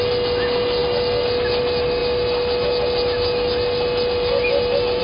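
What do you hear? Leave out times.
A steady hum on one unchanging mid-pitched tone over faint background hiss, with a few faint, short bird chirps scattered through it.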